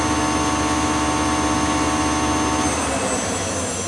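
Clausing Metosa CNC lathe spindle running steadily at 500 RPM in low gear, a hum of several steady tones; about three seconds in the drive cuts out and the spindle winds down, fading gradually.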